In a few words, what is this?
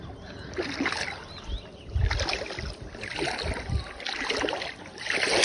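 wading footsteps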